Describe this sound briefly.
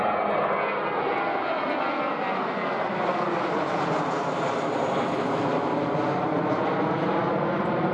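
Twin-engine jet airliner of the Airbus A320 family climbing out just after takeoff, its engines at climb power. It is a loud, steady jet roar with a slowly sweeping, phasing sound as the aircraft passes overhead and moves away.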